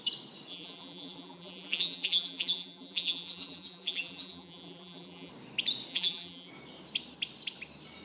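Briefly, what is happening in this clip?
European goldfinch singing.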